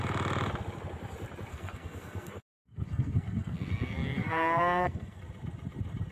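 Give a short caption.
Zebu cattle mooing.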